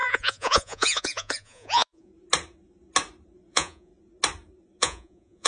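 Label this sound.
metronome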